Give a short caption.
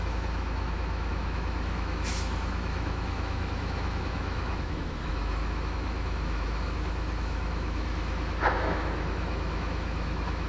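Chenglong 375 truck's diesel engine running steadily, heard inside the cab.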